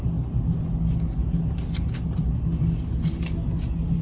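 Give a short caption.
Low steady hum of a car engine idling, heard from inside the cabin, with a few light clicks and rustles scattered through.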